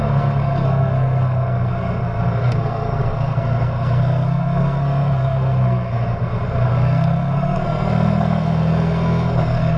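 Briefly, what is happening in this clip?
Motorcycle engine running steadily under way.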